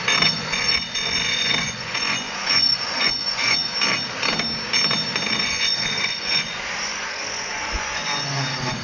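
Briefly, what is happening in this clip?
Corded angle grinder with a hoof-trimming disc running and grinding a cow's hoof: a steady high whine with rapid chatter as the disc bites the horn.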